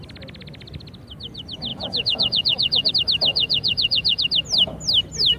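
A caged songbird singing in repeated phrases: a fast fine trill, then a run of rapid short notes, about eight a second, growing louder, then, about four and a half seconds in, slower whistles that each fall steeply in pitch, two or three a second.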